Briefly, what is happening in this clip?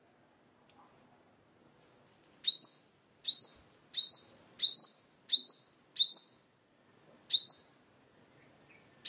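Male purple sunbird singing: a fast run of sharp, high-pitched notes.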